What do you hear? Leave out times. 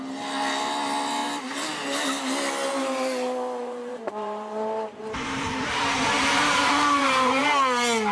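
Renault Clio R3 rally cars' naturally aspirated 2.0-litre four-cylinder engines revving hard, the pitch climbing and dropping again and again through gear changes and braking.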